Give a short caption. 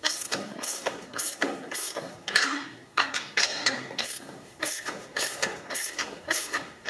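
Hand ratchet clicking in quick repeated strokes as the nuts on U-bolt exhaust clamps are tightened, with a couple of brief pauses.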